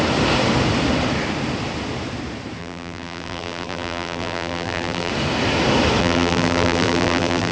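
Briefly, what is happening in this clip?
Sea surf breaking and washing up on a sandy shore against boulders.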